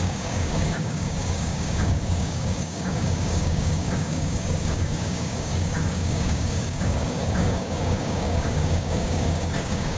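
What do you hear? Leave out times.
Steady running noise heard from inside a Tokyo Monorail 10000-series train travelling along its elevated concrete beam. It is a continuous low rumble with a hiss on top and no breaks.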